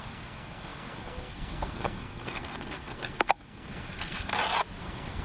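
Low wind rumble on the microphone, with takeout packaging being handled: styrofoam clamshell boxes and a plastic bag. A few sharp clicks come about three and a half seconds in, and a short rustle follows about a second later.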